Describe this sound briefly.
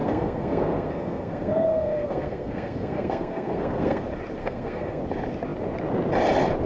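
Wind buffeting the microphone while skiing downhill, mixed with the hiss and scrape of skis running over packed and bumpy snow. A few faint clicks are heard.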